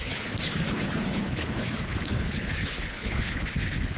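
Wind buffeting the microphone of a moving camera: an irregular, gusting low rumble with a hiss above it and a few faint ticks, and a sharper knock near the end.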